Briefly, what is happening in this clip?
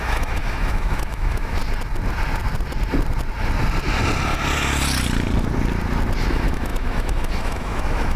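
Steady wind noise rushing over the microphone of a camera on a moving road bike, with road noise underneath.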